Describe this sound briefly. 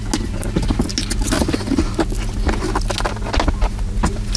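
Heat gun switched on.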